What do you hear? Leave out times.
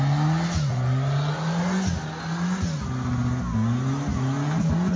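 Turbocharged Volkswagen Parati doing a burnout.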